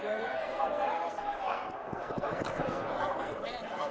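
A crowd of football players shouting and chattering during a sprint relay in a large indoor practice hall. Around two to three seconds in comes a quick run of sharp knocks.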